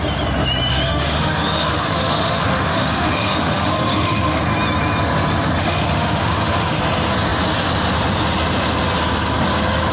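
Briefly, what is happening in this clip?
Turbocharged SAME Tiger 100 tractor's five-cylinder diesel running steadily at working revs while driving a Feraboli Extreme 265 round baler baling straw.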